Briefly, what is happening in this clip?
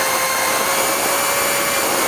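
Motors of a small FPV quadcopter whining in flight, heard from the camera on board, the pitch rising and falling with the throttle.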